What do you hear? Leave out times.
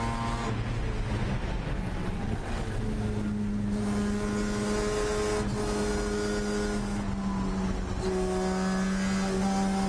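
1982 Mazda RX-7's 13B rotary engine running at racing revs under hard acceleration and lifts, heard from inside the cabin.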